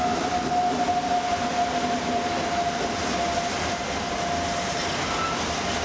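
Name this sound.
freight train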